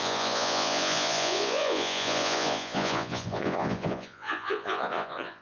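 Parrot AR.Drone quadcopter's four rotors whirring loudly for about three seconds, then breaking into a rapid series of clattering knocks as the drone crashes and tumbles. A person's voice follows near the end.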